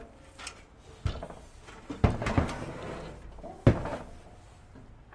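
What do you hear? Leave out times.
Knocks and scrapes of a PC tower case being handled and turned around on a desk.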